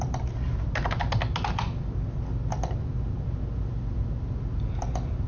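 Typing on a computer keyboard: a fast run of about eight keystrokes about half a second in, with a few single clicks before and after, over a low steady hum.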